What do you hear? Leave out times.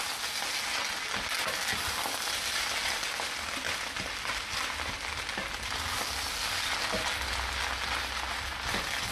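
Fried rice sizzling in a wok over turned-up heat while it is stirred, with frequent short clicks and scrapes of the utensils against the pan.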